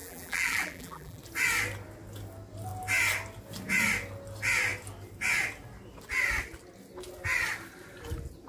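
A crow cawing over and over, one harsh call about every second.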